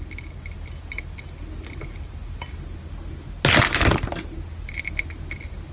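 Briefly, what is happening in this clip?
Intermittent handling sounds.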